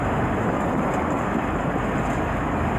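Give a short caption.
Steady rumbling noise on a boat deck: wind buffeting the microphone mixed with a boat's engine running and water against the hull.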